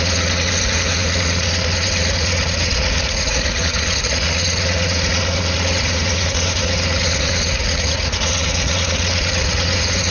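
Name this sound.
aircraft engine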